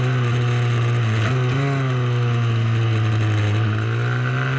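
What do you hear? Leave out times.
Mini motorcycle engine under racing load: one engine's pitch rises and falls over and over as the rider accelerates and backs off, with several brief sharp blips.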